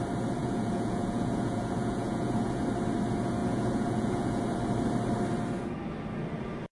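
Steady machine noise: a low hum with an even hiss over it, dropping out for an instant near the end.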